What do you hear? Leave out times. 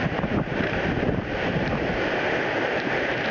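Steady rush of a waterfall and its mountain stream tumbling over rocks, with wind and spray buffeting the microphone.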